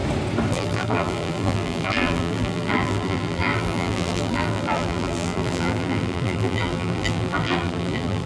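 Irregular metallic clinks and knocks of recovery hardware as a tow strap is fastened to a pickup truck's front recovery point. There are about ten short clicks at uneven intervals over a low, steady rumble.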